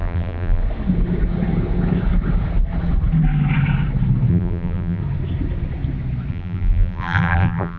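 Mitsubishi Lancer Evolution X's 2-litre turbocharged four-cylinder engine driven hard on a race track, heard from inside the cabin over a steady low road rumble. Its pitch drops about two and a half to three and a half seconds in.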